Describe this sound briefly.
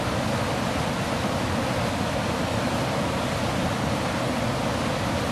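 Waterfall: falling water making a loud, steady rush that doesn't change.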